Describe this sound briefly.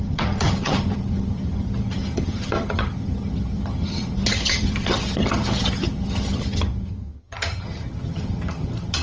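Metal engine parts and hand tools clinking and clicking irregularly as a timing chain and gear set is unpacked and handled, over a steady low hum.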